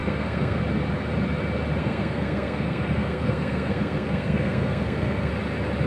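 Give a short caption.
Steady machinery drone: a low hum with faint, unchanging higher whines, the sound of an oilfield camp's running equipment.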